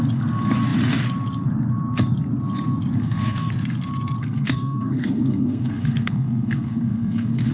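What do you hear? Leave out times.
Twist tiller tines being dug and twisted into soil under dry leaf litter, with crunching, rustling clicks as the liriope clump is worked loose.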